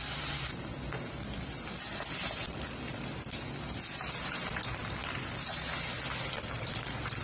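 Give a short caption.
Battered chicken feet sizzling and crackling in hot deep-frying oil.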